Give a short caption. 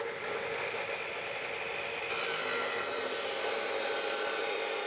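Makita M2403 355 mm abrasive cut-off saw starting up and cutting steel under load, with a steady motor tone under the grinding of the wheel.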